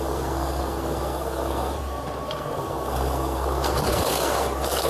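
Excavator engine running steadily, then two loud crunches about four and five seconds in as the building's structure is broken and crushed during demolition.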